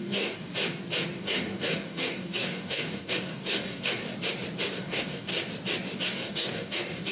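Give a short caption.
Kapalabhati breathing.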